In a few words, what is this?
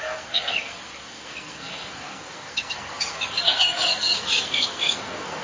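bird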